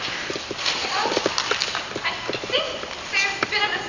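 A quick, uneven run of light clicks and knocks on a theatre stage, followed near the end by voices.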